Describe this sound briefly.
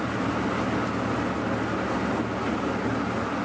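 Garlic bulb breaker machine running, its electric motor driving it with a loud, steady mechanical hum while it cracks garlic bulbs apart into loose cloves.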